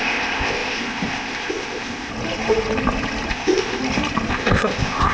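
Sea water lapping around a wooden outrigger fishing boat, with a few sharp knocks about four and a half seconds in.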